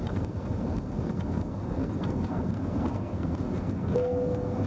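Cabin noise of an Airbus A320neo climbing out just after take-off: a steady low rumble of its Pratt & Whitney PW1100G geared turbofans at climb power, mixed with airflow noise. A short steady tone sounds near the end.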